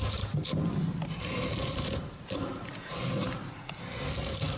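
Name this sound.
chisel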